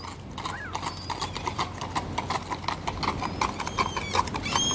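Horse hooves clopping at a steady walking pace, growing louder as if approaching. A few short high calls sound over the hooves, one near the end.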